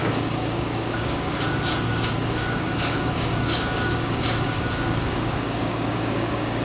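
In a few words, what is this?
hand tools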